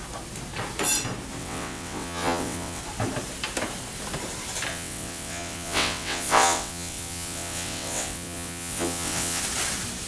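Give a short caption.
Kitchen clatter: scattered clinks and knocks of dishes, pans and utensils over a steady hiss.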